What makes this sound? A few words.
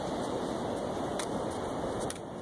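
toy lightsaber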